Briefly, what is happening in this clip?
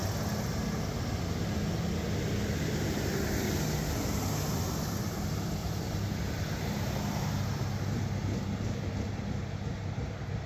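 Korean diesel railcar train running on the rails with a loud rushing noise.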